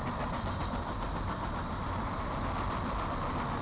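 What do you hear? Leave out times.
Loaded freight cars of a garbage train rolling past close by: a steady, loud rumble of steel wheels on the rails.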